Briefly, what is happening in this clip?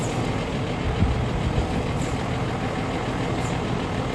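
Scania tow truck's diesel engine running steadily while it drives the hydraulics that tilt the flatbed down and draw it back.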